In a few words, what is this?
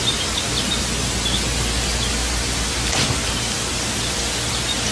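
laptop video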